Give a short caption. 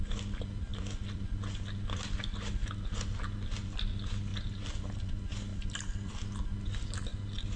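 Close-up mouth sounds of biting and chewing grapes: many small wet crunches and clicks, irregular and continuous, over a steady low hum.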